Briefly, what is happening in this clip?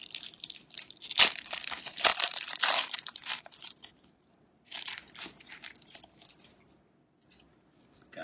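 Foil wrapper of a 1992 O-Pee-Chee Premier baseball card pack being torn open by hand.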